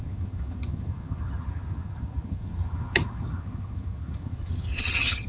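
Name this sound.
glass tube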